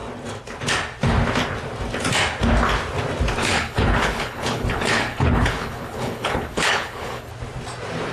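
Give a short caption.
Metal carpet stretcher being worked along the carpet.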